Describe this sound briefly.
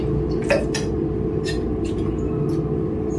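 Steel spoon clinking and scraping against a steel thali plate as rice and curry are scooped up, in sharp irregular clicks. A steady low hum runs underneath.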